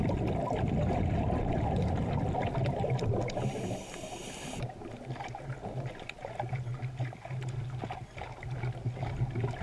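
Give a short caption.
Underwater sound through a camera housing of a scuba diver breathing on a regulator.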